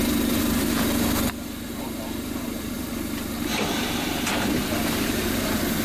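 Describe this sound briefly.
Vintage narrow-gauge electric train running, heard from aboard: a steady hum over a rolling rumble.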